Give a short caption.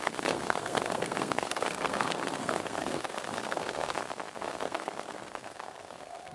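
Heavy downpour of rain, a dense loud hiss with many sharp drop hits close to the microphone.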